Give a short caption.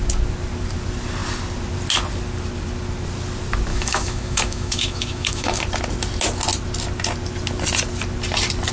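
Sharp plastic clicks and taps from makeup packaging being opened and handled: caps coming off lip-product tubes and small containers. The clicks come in several quick clusters, with a few soft dull thumps between.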